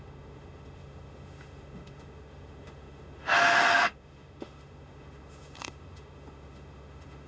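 CB radio on channel 19 breaking squelch as it receives a signal: a loud burst of static about half a second long, about three and a half seconds in, over a steady low hum. A few faint clicks follow.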